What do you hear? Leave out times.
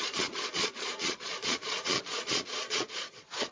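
Hand sawing with a resharpened Japanese ryoba pull saw through a softwood board: rapid, even rasping strokes.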